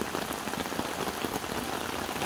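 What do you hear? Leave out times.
Heavy rain pouring onto the lake's surface around the boat: a dense, steady hiss of patter.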